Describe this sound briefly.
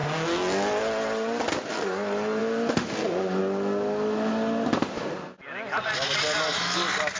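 Hill-climb race car engines at full throttle, the pitch sweeping up and dropping back as they shift up through the gears. Several separate car passes follow one another, with some sharp exhaust pops.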